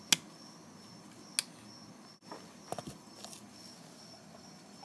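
Handling noise as a plastic toy doll bed and doll are moved by hand: two sharp clicks, one just after the start and one about one and a half seconds in, then a few softer taps about three seconds in, over a faint steady high-pitched tone.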